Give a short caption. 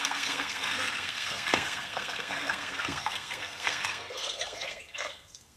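Brown coffee-dye water poured from a bucket into a stainless steel sink, splashing and gurgling down the drain as the used dye bath is dumped.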